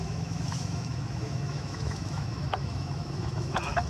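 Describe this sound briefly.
Steady low rumble with a high, gently pulsing buzz over it, and a few sharp clicks late on.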